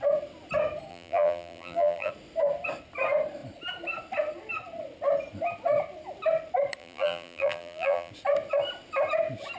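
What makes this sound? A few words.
dog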